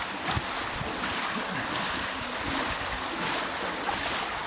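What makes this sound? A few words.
flowing water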